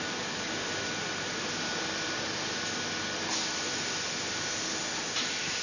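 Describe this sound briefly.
A steady, even hiss with a faint high tone running through it and a few faint clicks scattered across it.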